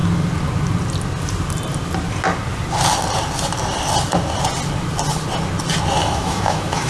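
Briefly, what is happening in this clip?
Hand and spoon mixing crumbly wheat and rice flour with water in a plastic bowl: soft scraping and rubbing with occasional sharp knocks of the spoon against the bowl.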